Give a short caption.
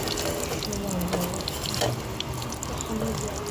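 Filled pastries frying in oil in a metal pan, sizzling steadily, with a few sharp clinks of a metal slotted spoon against the pan as they are turned.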